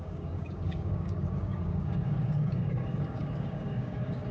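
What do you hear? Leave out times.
Aquarium filter running, water trickling and splashing into the tank over a steady low hum.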